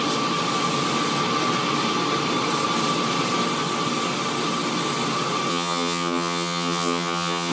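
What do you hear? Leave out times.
Paint spray gun hissing steadily with a faint high whistle as base coat is sprayed, over the hum of the booth's ventilation.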